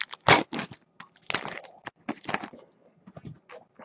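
A trading card pack wrapper being torn open and crinkled, with the cards handled: irregular crackling and rustling bursts that thin out toward the end.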